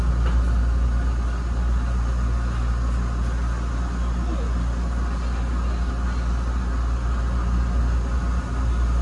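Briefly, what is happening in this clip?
An ABB N5 rail car of the Norristown High-Speed Line running along the track with a steady low rumble.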